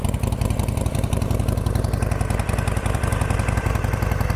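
2013 Harley-Davidson Sportster 1200 Custom's air-cooled 1200 cc V-twin idling steadily through its stock exhaust, with an even, repeating beat.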